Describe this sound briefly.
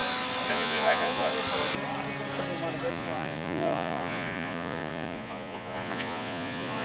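Small model-aircraft glow engine running at a steady idle.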